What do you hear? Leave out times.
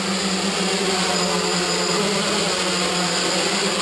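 Quadcopter's electric motors and propellers buzzing steadily in flight, with a steady hum underneath.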